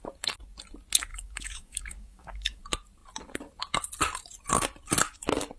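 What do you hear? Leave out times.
Close-miked mouth sounds of a person biting and chewing crunchy sweets: a quick run of crisp crunches, a sparser patch.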